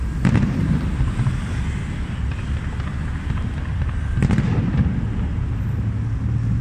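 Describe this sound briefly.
Fireworks display.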